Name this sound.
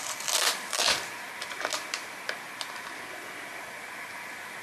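plastic sheet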